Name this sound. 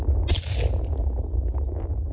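rifle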